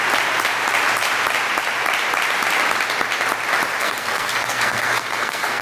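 Audience applauding, a dense run of handclaps that dies away near the end.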